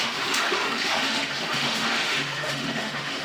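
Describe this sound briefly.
Soapy water sloshing and splashing in a plastic basin as clothes are scrubbed, rubbed and lifted by hand, in irregular splashes that go on without a break.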